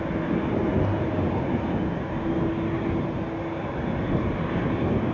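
Twin-engine jet airliner (Boeing 787) with its turbofan engines running steadily at low taxi power: an even rumble with a faint steady hum.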